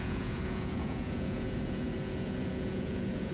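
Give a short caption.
Homebuilt light aircraft's engine and propeller running steadily in flight, heard from inside the cockpit over rushing air. The engine note shifts slightly in pitch a few times.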